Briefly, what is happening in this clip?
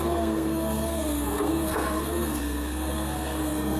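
Kobelco SK210LC hydraulic excavator working as it digs and dumps soil: a steady diesel drone with a wavering hydraulic whine. Sharp clanks and rattles from the bucket and falling clods come several times.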